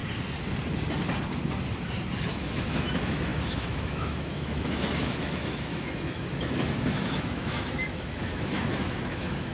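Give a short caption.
Intermodal freight train of trailer-carrying flatcars rolling past close by: a steady rumble of steel wheels on rail with clicking over the rail joints.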